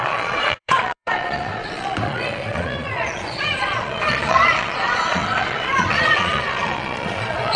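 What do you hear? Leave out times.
Basketball game sound: a ball being dribbled on a hardwood court under a steady mix of player and crowd voices in the arena.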